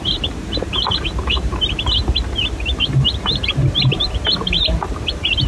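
A brooder full of baby meat chicks peeping: many short, high chirps overlapping, several a second.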